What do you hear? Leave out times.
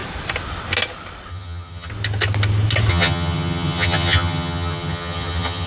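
Metal clicks and knocks from wiring an AC disconnect box.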